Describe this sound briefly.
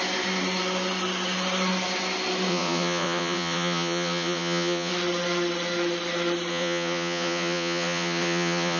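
DeWalt random orbital sander running steadily with a worn 60-grit disc, sanding a grooved metal band saw table top.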